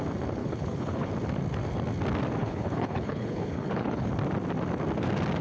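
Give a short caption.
Steady wind rush over the microphone while a Bajaj Pulsar 150 motorcycle is ridden at an even speed, with the bike's running and road noise underneath.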